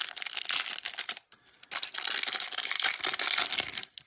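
Pokémon booster pack's foil wrapper crinkling as it is torn open by hand, in two stretches with a short pause about one and a half seconds in.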